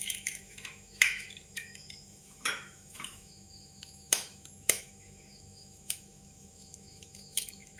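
Eggs being cracked against the edge of a steel fork held over a ceramic plate: a series of sharp taps and shell cracks at irregular intervals.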